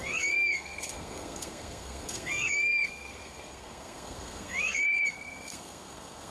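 Eurasian stone-curlew calling: three loud whistled calls about two seconds apart, each sliding up and then holding its pitch briefly, with a fourth call starting right at the end.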